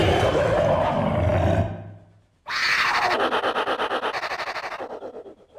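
Sound-designed monster roars. The first fades out about two seconds in. After a short gap a second roar with a rapid fluttering rattle starts and fades away, and a third begins right at the end.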